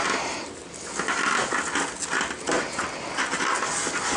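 Kitchen handling noises: a few irregular soft crinkles and rustles.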